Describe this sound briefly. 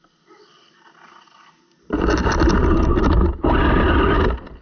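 RC car's motor and drivetrain revving in short throttle bursts, picked up by a camera mounted on the car.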